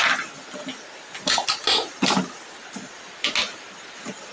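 A handful of faint, short clicks and taps of small plastic toy dishes being handled, with quiet gaps between them.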